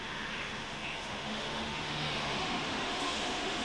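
A distant engine droning steadily, its pitch drifting slowly, over outdoor background noise.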